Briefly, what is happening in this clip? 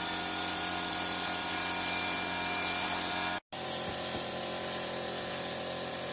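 Pneumatic gravity-feed spray gun hissing steadily as it sprays paint onto a steel tank, over a steady machine hum.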